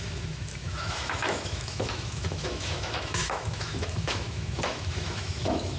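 Spoons and china clinking at a breakfast table: a run of small, sharp clicks and scrapes of cutlery on bowls and cups, the loudest clink a little before three and a half seconds in, over a low steady hum.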